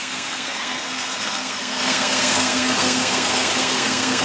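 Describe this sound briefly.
Union Pacific freight train passing: the diesel locomotives go by with a steady engine hum.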